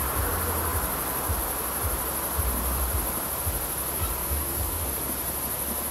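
Crickets and other night insects chirring faintly and steadily over a hiss, with a low rumble that comes and goes.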